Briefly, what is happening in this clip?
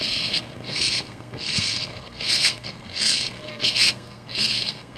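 Hobby RC servo driving a hidden aileron linkage back and forth.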